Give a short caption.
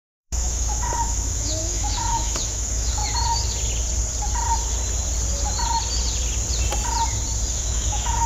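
Forest ambience: a steady high insect drone.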